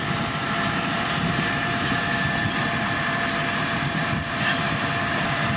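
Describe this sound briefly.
Heavy diesel road-construction machinery running steadily.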